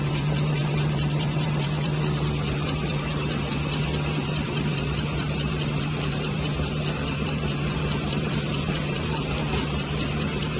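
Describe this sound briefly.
Automatic facial tissue folding machine running: a steady mechanical hum with fast, even clattering from its moving parts.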